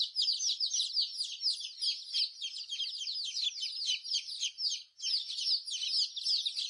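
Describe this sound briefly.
Cattle egret chicks chattering in the nest: a dense, unbroken stream of rapid, high-pitched calls.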